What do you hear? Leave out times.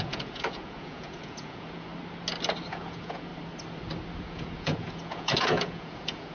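Small scattered clicks and rustles of hands handling a length of electrical wire.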